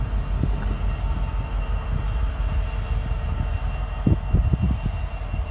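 Diesel locomotives idling, a steady low rumble with a thin high whine over it; the engines are running as if about to move. A few dull knocks come through around the middle.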